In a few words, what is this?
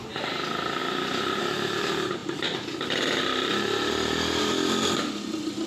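motorcycle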